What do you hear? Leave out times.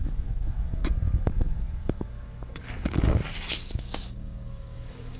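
Handling noise of a camera being picked up and moved.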